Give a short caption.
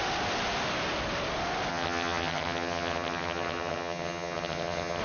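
Motors of a 220 mm FPV racing quadcopter (Cobra CP2205 2300 kV brushless, 5-inch props), recorded by its onboard camera: a loud motor whine that wavers up and down in pitch with the throttle, over a heavy rush of prop wash and wind noise.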